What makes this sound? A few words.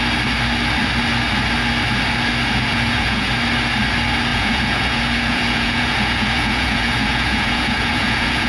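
CNC router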